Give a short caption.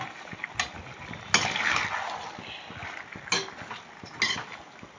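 Perforated metal skimmer clinking and scraping against a metal kadhai as peas and carrots are stirred, over a steady low hiss.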